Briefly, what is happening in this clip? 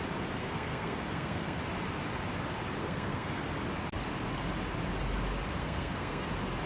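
River water rushing steadily over rocks and boulders, an even, unbroken rushing.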